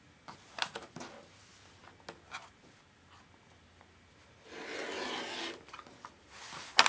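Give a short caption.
Rotary cutter slicing through quilted fabric and batting along an acrylic quilting ruler, trimming the edge.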